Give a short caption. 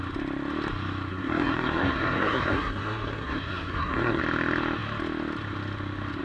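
A 140cc pitbike's single-cylinder four-stroke engine being ridden off-road.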